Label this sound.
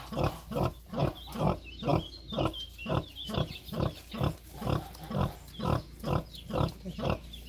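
pig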